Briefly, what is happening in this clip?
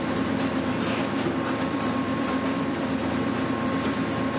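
Hitachi 470 excavator's diesel engine running steadily: a constant mechanical drone with a steady whine on top.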